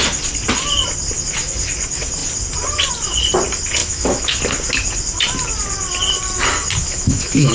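A faint, steady high trill of night insects, with a short chirp repeating every second or so. Scattered small cracks and clicks come from crab shells being broken open by hand.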